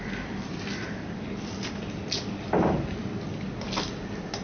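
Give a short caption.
Fingers mixing rice on a stainless steel plate: scattered soft wet squishes and light clicks against the steel, over a faint steady hum.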